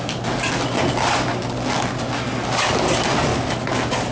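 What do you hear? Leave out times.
Light-contact kung fu sparring: irregular thuds, slaps and scuffs of feet stepping and shuffling on the studio mats and of hands striking and blocking.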